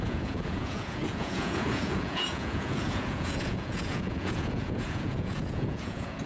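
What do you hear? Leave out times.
Freight train of rock-loaded side-dump cars rolling past, with a steady clatter of wheels on the rails and wheel squeal.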